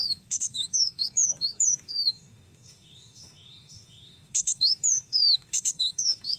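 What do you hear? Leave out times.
Male ruby-cheeked sunbird singing.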